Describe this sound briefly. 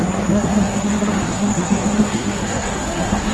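Diesel railcar running slowly, heard from inside the carriage: a steady engine drone under an even rumble of wheels on the track.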